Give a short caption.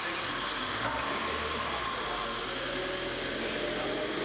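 Forklift truck's engine running under a steady hiss, its low note shifting up and down several times as the truck works.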